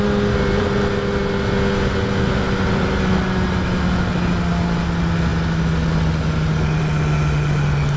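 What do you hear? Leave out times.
Kawasaki ZX-10R's inline-four engine through a Graves full titanium race exhaust, ridden at freeway speed with wind rushing past. The engine note sags slowly as the throttle eases.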